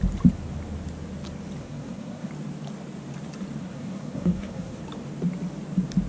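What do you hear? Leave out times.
Handling noise in a fishing kayak on the water.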